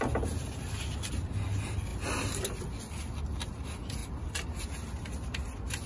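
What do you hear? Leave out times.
Scattered clicks, clanks and scrapes of hand tools and metal parts being handled in a car's engine bay.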